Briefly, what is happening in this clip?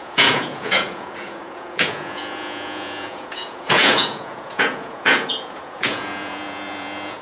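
Irregular metal knocks and clanks from work on a bare Classic Mini body shell, some ringing briefly.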